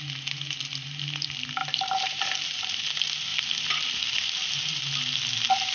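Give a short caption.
Hot oil in a kadai sizzling loudly as fresh curry leaves are dropped into a tempering of mustard seeds and lentils, bursting into a dense hiss at once. The frying carries on while a wooden spoon stirs the pan.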